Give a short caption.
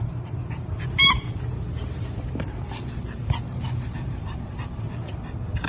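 A small dog giving a few short, high yips.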